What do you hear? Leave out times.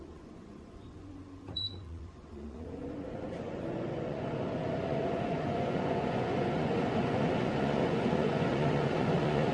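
Sharp FU-T51CX air purifier.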